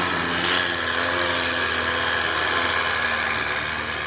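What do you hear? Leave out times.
Modified UAZ off-roader's engine working hard under load as it climbs a rutted snowy slope.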